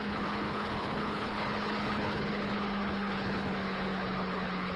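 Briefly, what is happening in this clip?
Motorcycle engine and wind rush at motorway speed.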